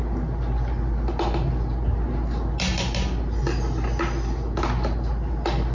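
A small utensil scooping minced garlic out of a jar, giving a scattering of short sharp clicks and taps against the jar and the pot, the loudest about halfway through, over a low steady hum.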